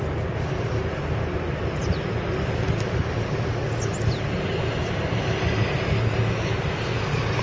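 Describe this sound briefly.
Fire engines driving past at a distance: a steady low rumble of diesel engines and tyres on a wet, snowy road.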